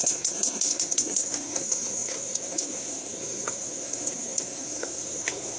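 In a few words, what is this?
deep frying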